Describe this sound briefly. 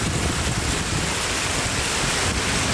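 Shallow floodwater rushing steadily as it spills over the edge of a road in a broad cascade.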